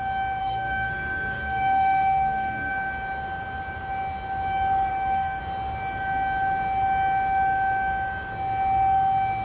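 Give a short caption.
Federal Signal 2001-SRN civil defense siren sounding a steady alert tone, heard from a distance.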